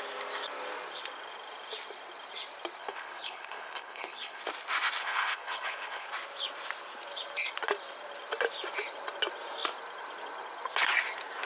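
The foot pump's piston, with its seal, is worked into the steel cylinder barrel: rubbing and scraping of the seal against the barrel, with scattered clicks and knocks of metal parts being handled, and a sharp knock near the end.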